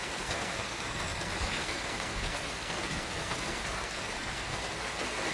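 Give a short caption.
Steady heavy rain falling and splashing on hard ground and leaves, an even hiss of countless drops.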